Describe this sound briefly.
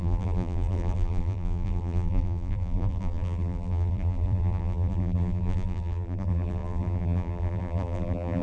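Fiat Toro Volcano pickup with its 2.0 four-cylinder turbodiesel, heard from inside the cabin as it gathers speed on a dirt road: a steady, heavy low rumble of tyres and running gear on the unpaved surface, with the engine beneath it and occasional sharp ticks.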